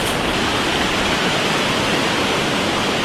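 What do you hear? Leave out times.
Steady rush of a rain-swollen river pouring through whitewater rapids over a rocky cascade.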